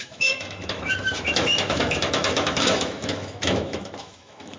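Rusty iron sliding bolt drawn back and a metal door rattled open: clattering, scraping metal with a few short squeaks, starting about half a second in and dying away near the end.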